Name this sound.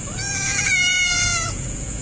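cat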